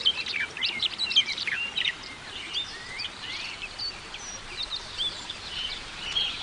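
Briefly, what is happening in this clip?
A dense chorus of birds calling.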